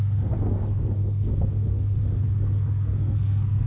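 A steady low engine drone, like an idling vehicle, with wind rumbling on the microphone and a few faint knocks early on.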